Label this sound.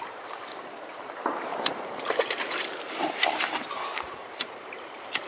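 fishing tackle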